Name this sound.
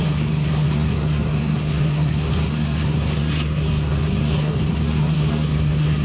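engine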